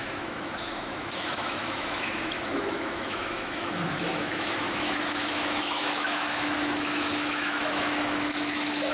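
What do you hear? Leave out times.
Pool water splashing and lapping as a person swims.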